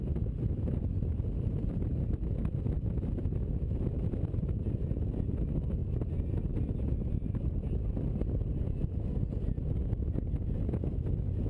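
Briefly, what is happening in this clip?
Steady low rumble of wind and road noise on a touring motorcycle cruising at speed, with wind on the microphone.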